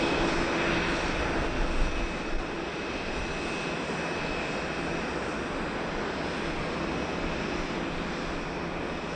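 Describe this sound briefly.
Jet airliner engines running at idle: a steady jet whine over a low rumble.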